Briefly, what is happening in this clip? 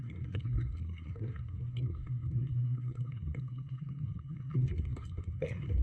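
Muffled underwater noise picked up by a submerged camera: water gurgling over a steady low rumble.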